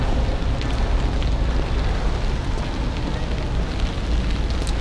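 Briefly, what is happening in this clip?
Rainy city street: traffic on wet pavement gives a steady rush of noise over a deep, uneven rumble, with a few faint clicks.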